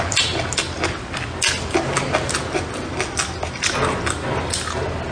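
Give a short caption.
Close-up eating sounds: crisp, crunchy chewing of cold-dressed tilapia fish skin, with many irregular sharp clicks of chopsticks and teeth against the bowl and food.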